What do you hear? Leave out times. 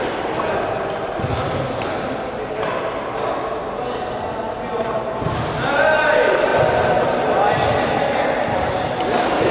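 Badminton rally in a sports hall: repeated sharp hits of rackets on the shuttlecock, irregularly spaced, echoing in the large hall over continuous background chatter of players and onlookers.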